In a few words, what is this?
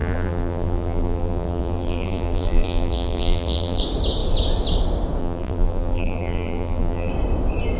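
pine warbler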